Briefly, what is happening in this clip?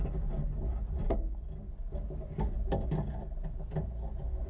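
A speaker holder being fitted and fastened in a car's rear plastic trim panel: scattered clicks, taps and knocks of a hand tool against plastic and metal, over a steady low hum.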